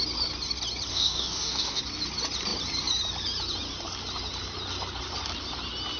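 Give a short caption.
Traxxas TRX-4M mini crawler's small brushed electric motor and geartrain whining in spells as it drives over sand, the high pitch wavering with the throttle, under a steady low rumble.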